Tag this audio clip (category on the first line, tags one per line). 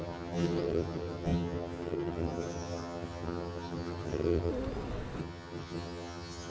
Soundscapes > Urban
Jardins
Montbau
Pigeons
Pleasant
Traffic